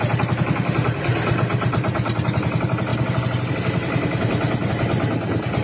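Boat engine running steadily, a rapid even pulse over a deep hum.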